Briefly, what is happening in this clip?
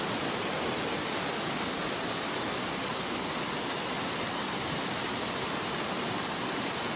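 Whitewater river rapids rushing: a loud, steady noise of fast water over rocks.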